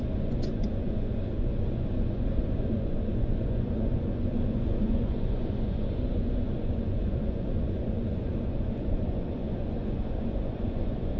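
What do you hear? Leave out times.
Steady low road and engine rumble inside a moving car's cabin at road speed.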